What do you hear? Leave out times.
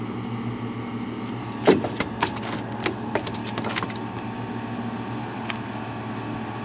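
A sheepshead flopping and slapping on wooden pier planks.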